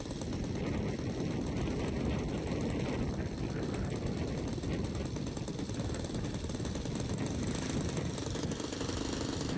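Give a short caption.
The Saito 1.25 four-stroke glow engine of a Midwest Citabria RC plane runs steadily on the ground. Its revs change a few times as the throttle is moved.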